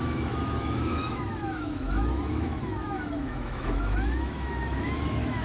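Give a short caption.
An emergency siren wailing.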